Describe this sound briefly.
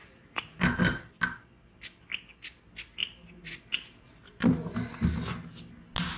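Rusty steel combination pliers being handled against a steel bench vise: scattered light metal clicks and scrapes.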